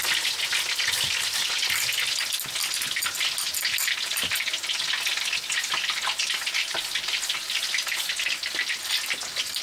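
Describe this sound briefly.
Stone roller crushing and rubbing spice seeds on a flat stone grinding slab (Nepali silauto and lohoro): a steady gritty crackle made of many small crunches.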